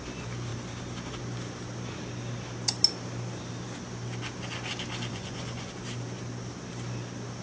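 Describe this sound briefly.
Fine watercolour brush faintly stroking a damp photographic print, over a low steady hum.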